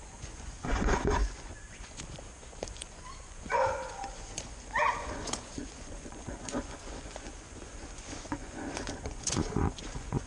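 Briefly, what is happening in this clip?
Steps crunching and rustling through dry branches and forest debris.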